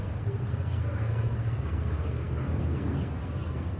Soundscapes > Urban
Amb city street with people and traffic
Afternoon ambient street. People talking, cars and bycicles passing by.